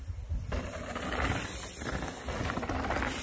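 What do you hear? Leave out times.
Wind buffeting the microphone over the rolling noise of mountain bikes on a dirt trail.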